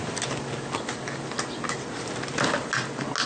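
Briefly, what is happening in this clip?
Scattered sharp clicks and snaps as the glued card-stock and plastic layers of a video greeting card are pried apart by hand.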